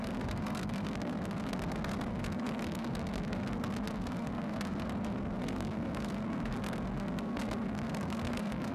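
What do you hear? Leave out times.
Steady rush of wind and tyre noise on a bicycle-mounted action camera's microphone while riding a road bike at speed: loud and unbroken, with a low drone under it.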